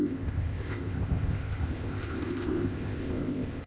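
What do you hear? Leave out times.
Zongshen RX3 250 cc single-cylinder motorcycle engine running under way on a dirt mountain track, its note rising and falling as the throttle is worked.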